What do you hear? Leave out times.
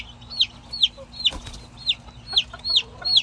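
Baby chick peeping loudly and insistently.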